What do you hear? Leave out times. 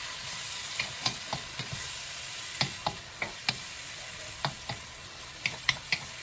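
Marinated shredded beef sizzling in hot oil in a wok. The hiss is loudest as the meat goes in and fades steadily as its juices run out.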